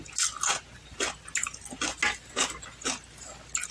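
A person chewing crisp raw salad, lettuce and cucumber, close to the microphone: a string of irregular, crisp crunches.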